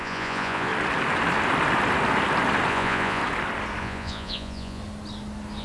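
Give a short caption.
Outdoor garden ambience fading in from silence.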